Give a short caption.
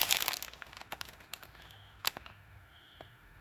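Plastic bag and food packaging crinkling and rustling as it is handled, in three bursts.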